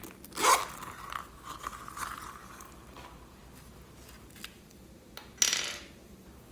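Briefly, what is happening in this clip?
Plastic slime containers and a squeeze tube being handled over a glass tray.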